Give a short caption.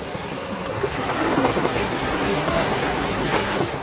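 Rushing, splashing noise of an off-road vehicle fording a shallow stream and climbing out onto the bank.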